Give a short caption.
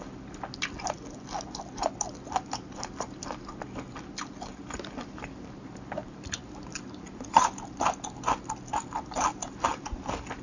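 Close-miked eating of fried chicken: crisp crunching bites and chewing.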